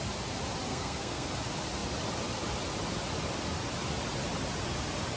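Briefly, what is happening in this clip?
Steady rush of flowing water from a rocky mountain stream, with no break or change.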